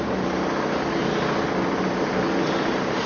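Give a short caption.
A group of people voicing together on the breath: many voices blending into a steady drone of several held tones, with breath noise over it.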